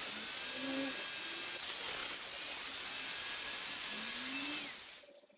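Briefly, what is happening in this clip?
High-speed rotary tool on a flexible shaft, its thin cutting disc whirring as it cuts an opening in a plate, with small shifts in pitch as the load changes.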